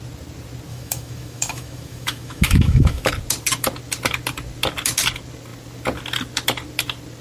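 Irregular keystrokes on a computer keyboard, with a dull thump about three seconds in.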